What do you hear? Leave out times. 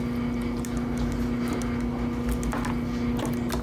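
Slime being kneaded and squeezed by hand in a plastic bowl: irregular sticky clicks and small pops, a few sharper ones standing out, over a steady low hum.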